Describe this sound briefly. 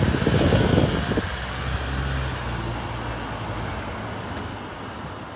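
Police Ford Ranger pickup pulling away and driving off down the street, its engine note fading as it moves off.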